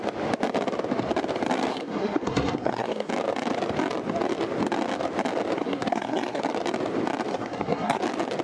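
Aerial fireworks shells going off in a dense, rapid barrage, a continuous run of bangs and crackling with no pause.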